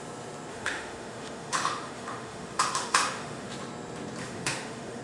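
Cables and their plugs being handled, giving about half a dozen sharp clicks and clacks at irregular intervals over a steady background hum.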